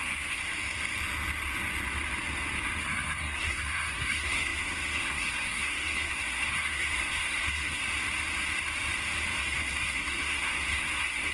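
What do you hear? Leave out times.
Steady rush of wind on the microphone mixed with tyre noise on asphalt while travelling along the road; an even, unchanging noise with a low rumble underneath.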